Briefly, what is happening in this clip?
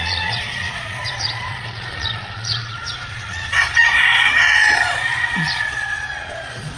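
Gamecocks crowing across the yard, with calls overlapping.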